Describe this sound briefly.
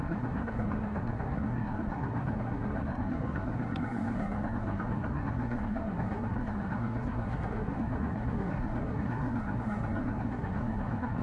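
Hino Blue Ribbon City Hybrid bus's diesel-electric drivetrain running steadily, heard from inside the passenger cabin as an even engine drone with no revving.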